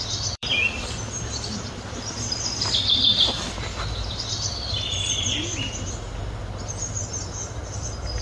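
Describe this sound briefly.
Outdoor ambience of birds calling.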